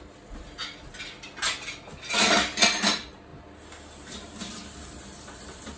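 Dishes and utensils clattering in a stainless-steel kitchen sink, with a few knocks and then a loud burst of clatter about halfway through. After that the tap runs steadily.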